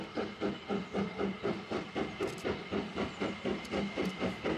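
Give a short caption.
Steam locomotive working a train towards the listener.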